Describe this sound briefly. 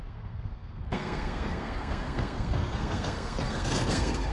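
Road traffic noise from a busy highway: a steady low rumble and tyre hiss of passing cars and trucks.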